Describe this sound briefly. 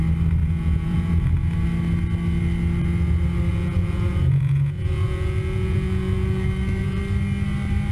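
Mazda Miata race car's four-cylinder engine at high revs, heard from on board, pulling hard with its pitch climbing slowly and dropping sharply a few times, over steady road and wind noise.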